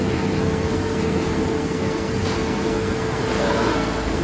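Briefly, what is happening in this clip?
Minipan 10 kg spiral mixer, a 2200-watt single-phase machine, running on its first speed with dough in the bowl.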